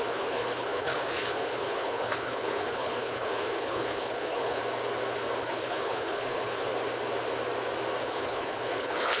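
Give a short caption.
Small motor of a battery-powered cat toy whirring steadily as it turns a wand under the toy's fabric cover.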